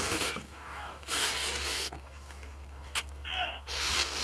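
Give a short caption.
People slurping spicy seafood ramen noodles.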